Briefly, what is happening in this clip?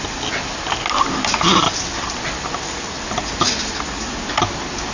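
Lawn sprinkler's water jet hissing steadily, with irregular sharp clicks and snaps as a small dog lunges and bites at the spray.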